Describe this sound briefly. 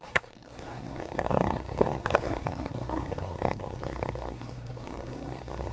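Kitten purring right at the microphone: a steady low, rough purr, with scattered sharp clicks and rubbing noises from fur and handling.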